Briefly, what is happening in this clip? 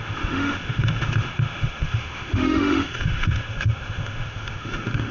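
Mini quad's small engine close to the microphone, revving up and down as it is ridden along a bumpy trail.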